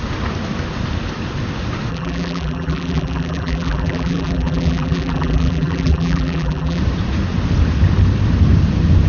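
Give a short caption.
Steady rain falling.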